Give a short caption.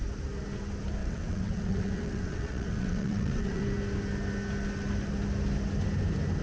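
City street traffic noise.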